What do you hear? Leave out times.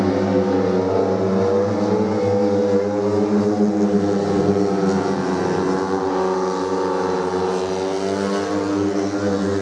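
Three 250 cc speedway motorcycles racing together at high revs, their engines blending into one steady, loud sound whose pitch rises and falls a little as they go round the track.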